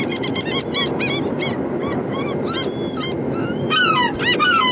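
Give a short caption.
Seagulls calling.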